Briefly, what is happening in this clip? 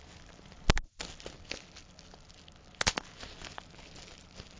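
Plastic bubble wrap being squeezed between the fingers: continual crinkling of the plastic, with many small clicks and crackles and a few loud sharp pops as single bubbles burst.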